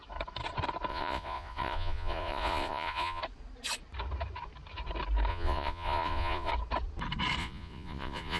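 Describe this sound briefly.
Light scratching and rustling of hands wrapping electrical tape around a wire, with many small scattered clicks and a faint steady tone underneath for much of the time.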